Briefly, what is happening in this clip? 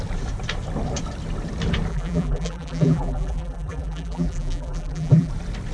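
Water lapping against the hull of a Yamaha 24 sailboat moving slowly under sail, with a steady low rumble and scattered knocks and clicks from the boat.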